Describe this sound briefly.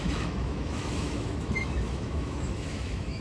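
Freight train cars (autoracks, covered hoppers and tank cars) rolling steadily past with a continuous low rumble.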